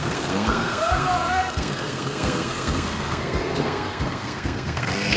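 Motor scooters running steadily, heard in a TV episode's soundtrack played back at a low level.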